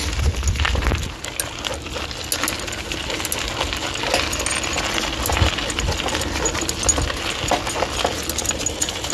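Footsteps of a person and a leashed dog walking on a gravel road: irregular crunching and small clicks, with a low rumble underneath.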